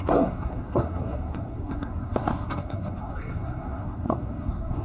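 Tennis rally on a hard court: a series of sharp pops from racket strings hitting the ball and the ball bouncing, spaced a second or two apart. The loudest pop comes just after the start.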